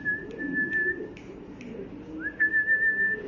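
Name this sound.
whistling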